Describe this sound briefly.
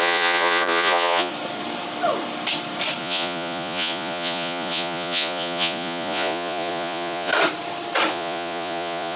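A machine runs steadily with a whine.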